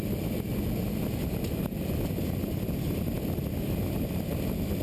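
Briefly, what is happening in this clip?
Motorcycle engine running steadily at cruising speed, with rushing wind noise over it.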